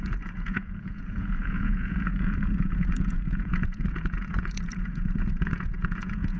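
Mountain bike rolling fast down a dirt forest trail, heard from a bike-mounted camera: a loud steady rumble of wind on the microphone and tyre noise, broken by frequent sharp clicks and knocks from the bike jolting over roots and leaves.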